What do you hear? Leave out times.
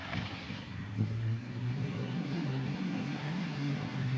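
A vehicle engine running.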